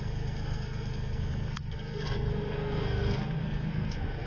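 Bobcat compact tractor's diesel engine running steadily behind, with one sharp metallic clink of the log chain a little under two seconds in. Right after it, a steady whine for about a second as the engine takes on load, the hydraulic hitch lifting the chained log.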